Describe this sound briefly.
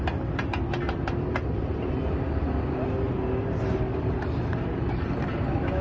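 Metal spatula clattering rapidly on a flat iron griddle as minced mutton and brain (keema guttala) is chopped and mixed.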